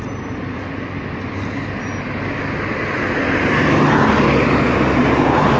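A bus approaching and passing: engine and road noise build steadily, loudest about four seconds in with a low engine hum, then ease off slightly.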